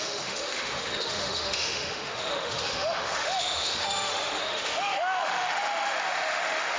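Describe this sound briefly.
Basketball game in an arena: ball bouncing and crowd voices chanting and shouting throughout.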